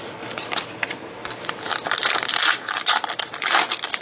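A trading card pack wrapper being torn open and crinkled. After a quiet start, a run of loud crackly rustles fills the second half.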